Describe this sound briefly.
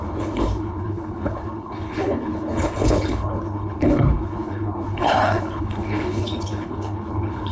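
Slurping and sipping of chicken soup from a metal bowl, with wet mouth and chewing noises.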